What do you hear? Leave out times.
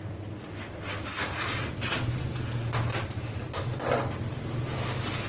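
Thin clear plastic bag crinkling and rustling in irregular bursts as it is shaken open and spread flat by hand, over a faint steady low hum.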